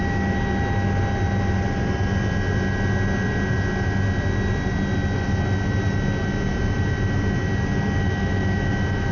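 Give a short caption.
Cabin noise of an IAR-316B (Alouette III) helicopter in cruise flight: the steady whine of its Turbomeca Artouste turboshaft engine, several high tones held level, over a steady low drone.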